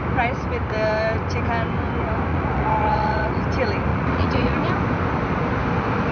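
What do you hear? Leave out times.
Steady in-flight cabin noise of an Airbus A320 airliner.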